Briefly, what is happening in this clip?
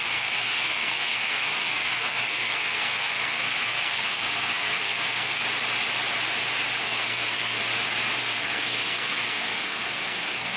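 HO scale Life-Like GP38 model locomotive and its freight cars running on the layout track: a steady whirring rumble of motor and wheels on rail.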